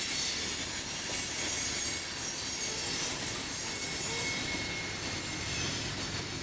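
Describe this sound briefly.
Loaded coal cars of a CSX freight train rolling past, with a steady high screech and hiss of steel wheels on the rails.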